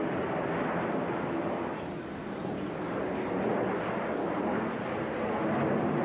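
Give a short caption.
Airplane flying past.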